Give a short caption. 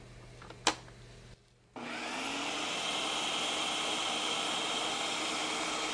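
Countertop blender running on a thick pesto.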